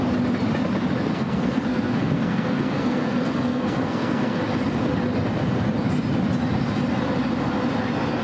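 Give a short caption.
BNSF intermodal freight train's double-stack container cars and trailer flatcars rolling past close by: a steady, loud rumble of steel wheels on the rails with a low steady tone running through it.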